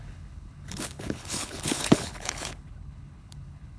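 A click, then about two seconds of packaging rustling and crinkling as a power bank's retail box is handled, with a sharp snap toward the end of it.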